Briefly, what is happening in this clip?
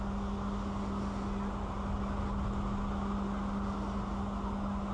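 A steady low mechanical hum under a haze of outdoor noise.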